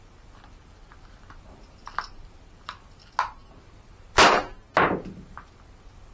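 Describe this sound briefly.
A!CTION C96 Red9 cap-firing model gun: light metallic clicks and clacks as rounds are loaded from a stripper clip and the action is worked.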